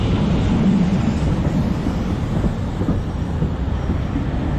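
A train running along the track: a steady, continuous rumble.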